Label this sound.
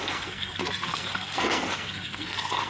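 water splashing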